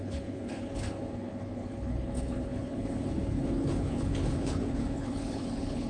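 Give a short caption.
Glass-walled passenger lift descending.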